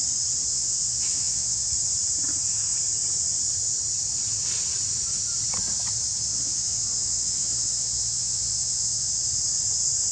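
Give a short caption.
Steady, high-pitched drone of a forest insect chorus, unbroken throughout, with a few faint brief clicks now and then.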